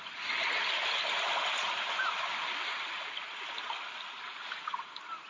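Steady rushing sound of flowing water, like a stream, slowly fading away.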